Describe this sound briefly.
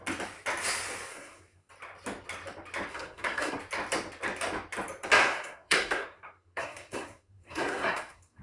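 Repeated sharp metal knocks and clanks from hand tools working on a window air conditioner's compressor and copper refrigerant lines.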